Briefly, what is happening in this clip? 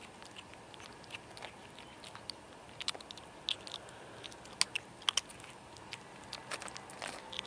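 Kitten eating dry cat kibble close up: irregular sharp crunches and clicks as it bites and chews, coming in clusters.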